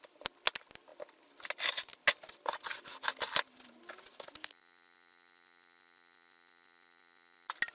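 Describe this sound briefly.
Metal pliers and cutters clinking and clattering against each other and the wooden rack as they are handled and hung, in a string of short clicks and knocks.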